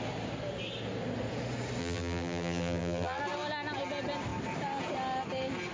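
A vehicle engine idling nearby with a steady low hum that fades out about three-quarters of the way through, under a busy background of voices.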